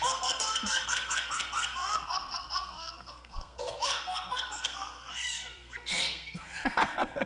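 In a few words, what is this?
laughter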